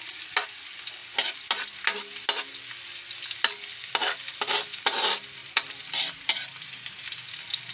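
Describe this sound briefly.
Sliced onions and garlic sizzling in hot oil in a wok, with a spatula scraping and tapping against the wok as they are stirred to brown.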